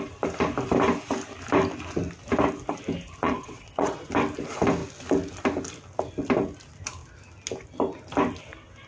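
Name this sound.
spatula stirring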